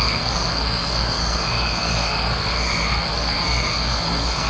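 Night crickets and other insects: a steady high trill with chirps that pulse in and out under a second apart, over a low rumble.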